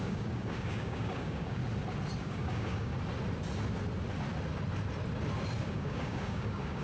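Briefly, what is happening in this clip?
Freight cars rolling steadily across a steel truss lift bridge: a continuous heavy rumble of wheels on rail, with frequent sharp clicks as the wheels pass over rail joints.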